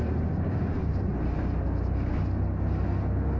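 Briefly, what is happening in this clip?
Volvo B7RLE bus's six-cylinder diesel engine and ZF automatic gearbox running on the move, heard from inside the saloon as a steady low drone.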